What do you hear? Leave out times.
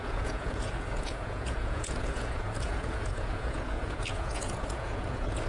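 Close-miked eating sounds: a person chewing a mouthful of rice and side dishes, with wet mouth clicks and a few sharper crunchy clicks, over a steady low rushing noise.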